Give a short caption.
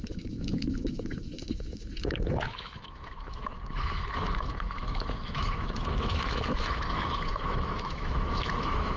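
Water sloshing and gurgling around the camera, with small clicks.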